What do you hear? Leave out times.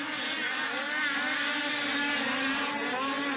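A pack of snocross racing snowmobiles running their two-stroke engines.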